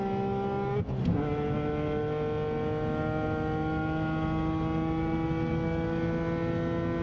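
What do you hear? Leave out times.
BMW Z4 M Coupé's S54B32 naturally aspirated straight-six accelerating hard, heard inside the cabin, its note climbing steadily.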